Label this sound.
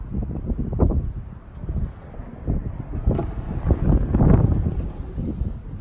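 wind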